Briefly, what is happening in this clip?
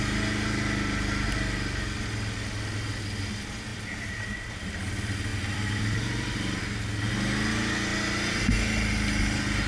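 Can-Am ATV engine running steadily while riding a dirt trail.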